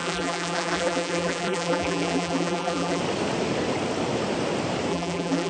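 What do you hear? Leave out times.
Shallow water flowing over sand where it enters the ocean, a steady rushing wash that does not let up.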